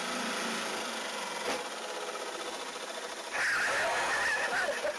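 Small gas outboard motor running steadily. About three and a half seconds in, a louder, rougher noise comes in over it.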